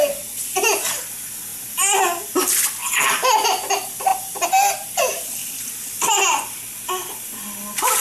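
A toddler laughing and babbling in short bursts, over the steady hiss of a running kitchen tap.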